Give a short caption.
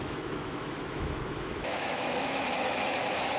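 Cat 336 Next Generation hydraulic excavator demolishing a masonry building with a demolition grapple: the engine and hydraulics running under load over a steady rumble and clatter of breaking masonry and falling rubble.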